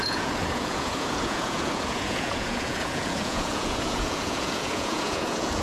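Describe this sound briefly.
Steady rushing, splashing water from a paddlewheel aerator churning the fish pond.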